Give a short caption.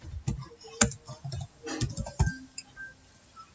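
Computer keyboard being typed on.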